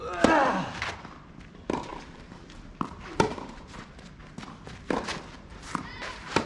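Tennis rally: a serve struck with a grunt about half a second in, then a string of sharp pops from racket strings hitting the ball and the ball bouncing, roughly every half second to a second.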